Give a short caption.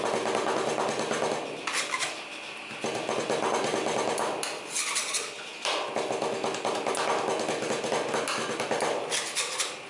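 Two metal spatulas chopping and scraping ice cream on a steel cold plate: a fast, continuous metallic clatter of blade strikes, broken by a few short pauses.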